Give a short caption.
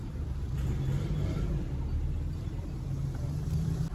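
A motor vehicle passing close by on the street.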